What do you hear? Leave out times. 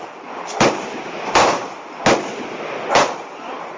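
Gunfire on an outdoor shooting range.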